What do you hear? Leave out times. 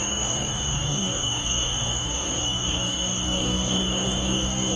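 Continuous chorus of insects.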